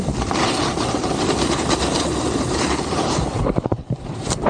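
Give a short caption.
Wind buffeting the camera microphone along with a snowboard's base and edges scraping over groomed snow as it slides downhill.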